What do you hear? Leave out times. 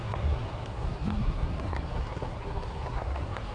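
Pot of bean soup boiling over a campfire: a steady hiss of bubbling, dotted with many small irregular pops.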